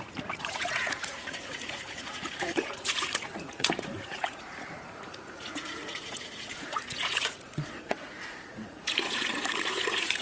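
Water pouring and splashing as hollow bamboo tubes are washed out inside, with a few sharp knocks and a louder gush of water near the end.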